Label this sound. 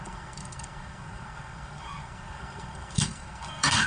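PCB holder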